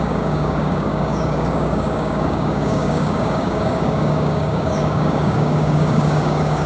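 Hitachi ZX200 hydraulic excavator's diesel engine running steadily under load as it digs and swings a loaded bucket of river sediment, a constant low hum.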